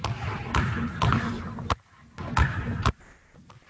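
A basketball being dribbled, about six sharp bounces roughly half a second apart, through between-the-legs and behind-the-back moves.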